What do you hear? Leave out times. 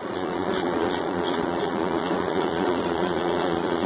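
Steady roar of a running forge under the scratching of a hand wire brush scrubbing scale off a red-hot forged hammer head on the anvil.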